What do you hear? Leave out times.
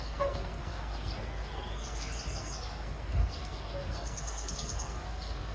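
Songbird calling over a steady rush of water.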